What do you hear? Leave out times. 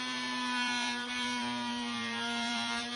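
Corded handheld rotary tool starting up and cutting a square opening in a boat's dashboard.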